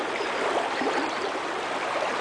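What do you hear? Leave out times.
Shallow river water rushing over a stony riffle: a steady, even rushing sound.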